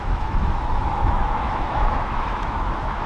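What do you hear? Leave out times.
Storm wind gusting over the microphone in a heavy, uneven rumble.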